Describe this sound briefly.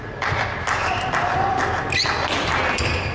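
Court shoes squeaking briefly on the badminton court floor, with a few sharp knocks over the low murmur of a large indoor hall.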